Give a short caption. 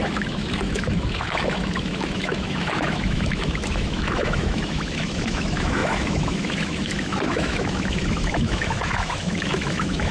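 Kayak paddle strokes.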